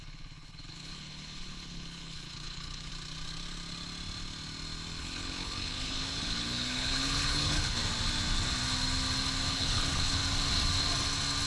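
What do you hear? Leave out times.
Aprilia RS4 125's single-cylinder four-stroke engine heard from the rider's seat, under heavy wind noise on the microphone.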